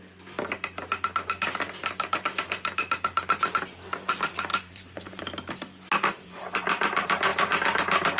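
Claw hammer tapping nails into pine boards: two runs of quick, light strikes, about five or six a second, with a pause of about two seconds between them.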